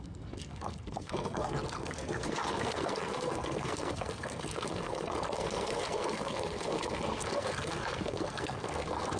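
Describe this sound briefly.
A crowd of koi thrashing and gulping at the pond surface, a dense wet splashing and trickling.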